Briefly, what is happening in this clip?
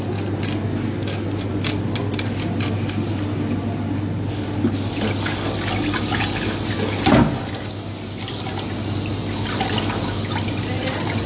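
Rapid scratchy clicks as the sea bream is worked over the sink.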